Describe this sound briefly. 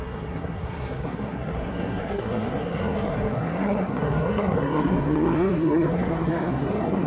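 Two DRS Class 37 diesel locomotives, with English Electric V12 engines, working uphill at full throttle, their engines growing steadily louder as they approach.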